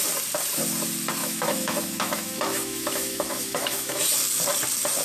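Beef short ribs sizzling as they sear in oil in a stainless steel roasting pan on high heat, with many sharp clicks and scrapes of a utensil against the pan as tomato paste is worked in to cook down among the meat.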